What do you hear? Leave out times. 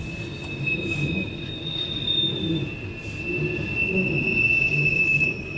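Loaded CSX coal train rolling past, its steel wheels squealing against the rails in several long, high-pitched tones that come and go and overlap, over the steady rumble of the cars. The squeal comes from the wheel flanges grinding as the train takes the curve from track 2 onto the west leg.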